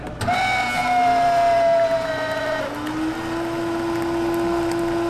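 Self-serve cappuccino machine dispensing French vanilla into a cup while its button is held: a motor whine starts about half a second in, sags slightly in pitch, then drops about three seconds in to a lower steady hum.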